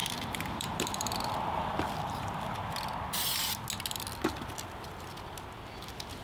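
Aerosol spray-paint can hissing in two short bursts, one at the start and one about three and a half seconds in, with a few sharp clicks in between.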